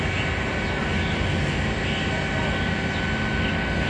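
A steady, even rush of background noise, with no distinct foreground sound.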